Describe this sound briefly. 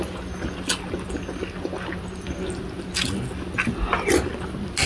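A person eating noodle soup: quiet chewing.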